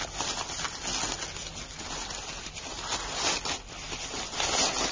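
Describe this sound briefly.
Brown kraft paper and newspaper packing crumpling, crinkling and tearing as hands pull it out of a parcel: a continuous run of dry rustling with sharper rips here and there.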